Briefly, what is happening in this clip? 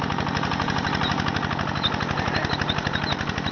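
Single-cylinder diesel engines of two-wheel walking tractors chugging in a fast, steady beat under load as they haul loaded trailers through soft dirt.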